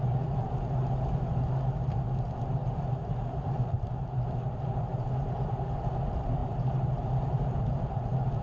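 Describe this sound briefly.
Steady wind rush on the camera microphone while riding a bicycle, with rolling road noise beneath it.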